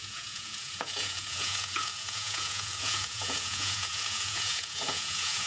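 Chopped onion, green chillies and fresh coriander leaves sizzling in hot oil in a metal wok, stirred with a wooden spatula that clicks against the pan a few times.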